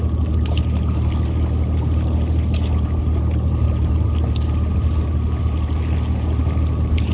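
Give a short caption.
Small workboat's motor running slowly with a steady low drone while water trickles and splashes along the hull as the boat runs a crab trotline.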